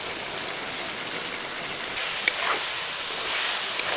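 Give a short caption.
Chicken pieces with raisins and fruit sizzling in a kazan over a wood fire: a steady, loud frying sizzle with a few sharp clicks of a utensil against the pot.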